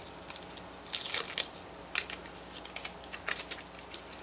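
Thin plastic film seal being peeled from a clear plastic eyeshadow blister pack: faint, scattered crinkles and crackles.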